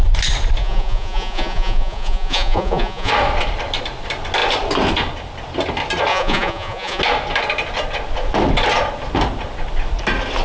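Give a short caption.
A handheld power tool whines as it cuts into the corrugated sheet-metal wall.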